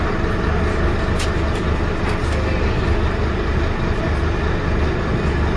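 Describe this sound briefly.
Scania K230UB bus's nine-litre five-cylinder diesel running steadily, a low rumble with road noise, heard from inside the passenger saloon. A few light rattles click through it.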